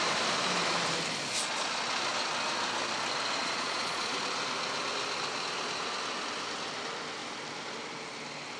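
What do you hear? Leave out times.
Scania R560 truck's 16-litre V8 diesel running close by: a loud, steady engine sound with a lot of hiss.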